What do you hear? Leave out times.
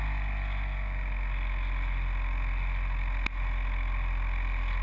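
MX2 model airplane's engine and propeller heard from the onboard camera.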